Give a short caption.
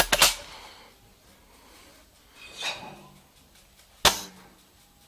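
Airsoft sniper rifle being worked and fired.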